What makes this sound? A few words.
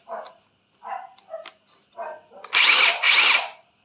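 rotary hammer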